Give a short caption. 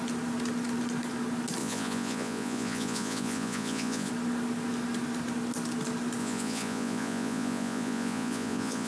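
Typing on a computer keyboard: a continuous, irregular patter of key clicks, with a few louder keystrokes standing out. A steady low hum runs underneath.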